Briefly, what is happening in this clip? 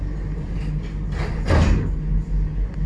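Tram interior.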